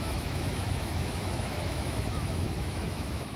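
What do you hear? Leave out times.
A large waterfall in heavy flow: a steady, loud rushing roar of falling water, heaviest in the low rumble.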